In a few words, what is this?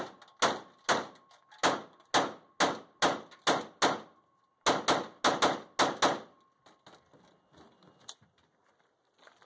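gunshots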